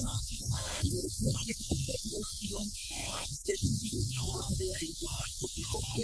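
A steady electrical hum, with a muffled, garbled man's voice breaking in and out over it.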